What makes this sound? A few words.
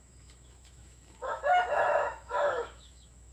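rooster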